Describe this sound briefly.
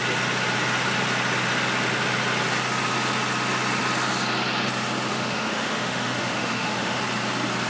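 Old John Deere tractor engine running steadily under way, heard from the driver's seat.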